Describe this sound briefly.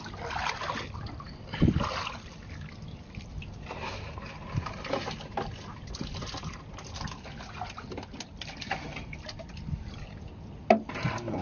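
Water trickling and splashing unevenly.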